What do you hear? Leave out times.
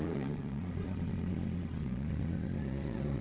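Rock-crawling buggy's engine revving up and down in repeated throttle blips as it climbs over rocks.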